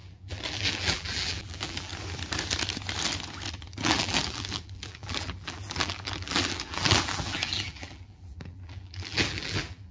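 Thin plastic bag crinkling and rustling in irregular handfuls as a hardcover notebook is handled and pulled out of it; the crinkling dies away near the end.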